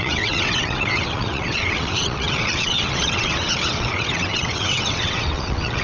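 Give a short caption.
A large roosting flock of seabirds calling all at once.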